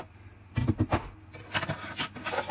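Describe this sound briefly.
Hard-drive trays being unlatched and slid out of the front bays of a QNAP TS-831X NAS, the drives handled and set down: clicks and scraping in four spells with short pauses between.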